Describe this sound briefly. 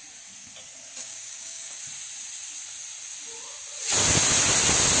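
Pressure cooker venting steam.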